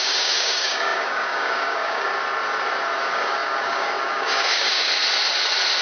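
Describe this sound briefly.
Stationary disc sander running while the leading edge of a model jet's stabilizer is pressed against the disc: a steady, loud hiss of abrasive grinding the edge.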